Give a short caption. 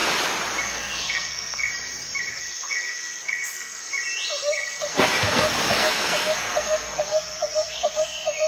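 Nature ambience of birds singing and calling: short repeated chirps and falling whistles over a fast, insect-like run of repeated notes.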